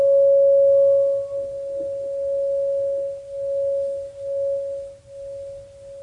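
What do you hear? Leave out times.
Singing bowl sung by circling its rim with a wooden striker.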